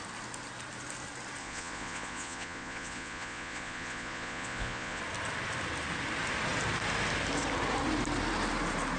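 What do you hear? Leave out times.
Rustling and rubbing noise from handling close to the microphone against fur and bedding.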